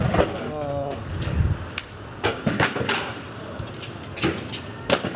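BMX bike riding on concrete: a low tyre rumble for the first second and a half, with a voice calling out about a second in, then a string of sharp knocks and clacks from the bike's impacts.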